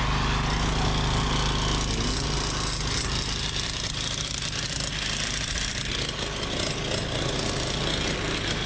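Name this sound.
engine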